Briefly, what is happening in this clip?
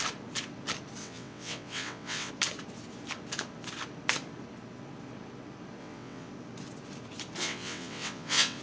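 A tarot deck shuffled by hand.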